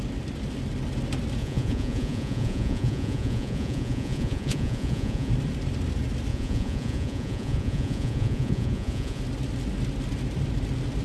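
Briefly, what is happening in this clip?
Inside a moving car's cabin in heavy rain: a steady low rumble of road and rain noise, with scattered light ticks of drops hitting the windshield.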